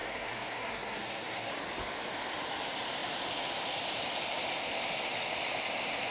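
A steady, even rushing hiss with no distinct events, growing slightly louder toward the end.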